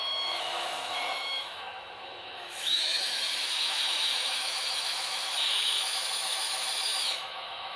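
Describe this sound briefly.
Beier USM-RC-2 sound module in an RC Bruder Liebherr wheel loader playing an engine sound through the model's small speaker.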